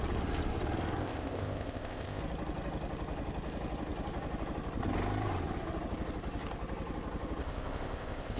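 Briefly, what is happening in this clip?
Motorcycle engine idling steadily.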